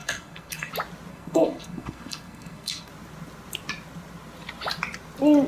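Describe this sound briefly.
Close-up eating sounds: chewing and mouth noises with scattered light clicks of a fork on a plate and a plastic container.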